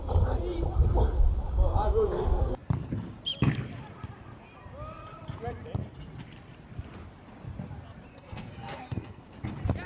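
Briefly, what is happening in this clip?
Players' shouts and calls on an outdoor five-a-side pitch, with short sharp knocks of the football being kicked.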